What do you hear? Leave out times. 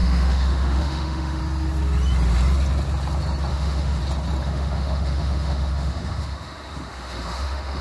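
Small crawler bulldozer's diesel engine running under load as it pushes dirt, its deep steady drone swelling and easing as the machine works.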